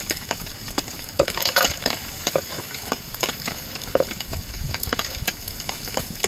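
Irregular sharp clicks and knocks, with a quick cluster of louder ones about one and a half seconds in.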